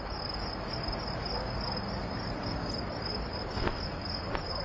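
Crickets chirping steadily, a high rapid trill at two pitches over a faint low hum, with two faint clicks about four seconds in.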